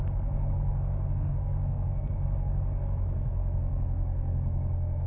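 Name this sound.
aircraft engine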